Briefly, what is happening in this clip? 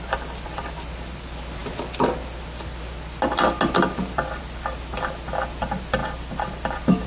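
Small metal clicks and taps of brass piston assemblies and retaining nuts being handled and screwed by hand into an aluminium refrigerant manifold body.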